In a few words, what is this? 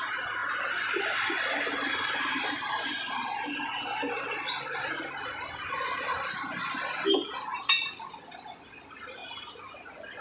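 cleaver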